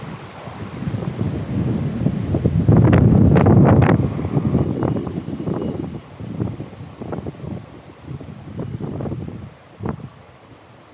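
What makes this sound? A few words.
wind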